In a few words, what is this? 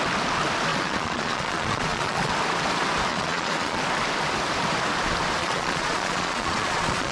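stream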